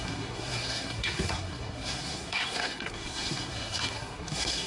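A hand mixing raw chicken pieces with fried onions, herbs and spices in an aluminium pot: wet squelching and rustling of the marinade, with a few short sharp clicks. A steady low rumble of background noise runs underneath.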